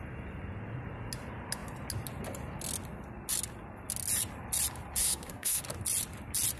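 Socket ratchet wrench clicking in short rapid bursts, about two strokes a second, as it tightens the positive terminal clamp nut on a car battery. A few scattered clicks come first; the steady ratcheting starts a little before halfway in.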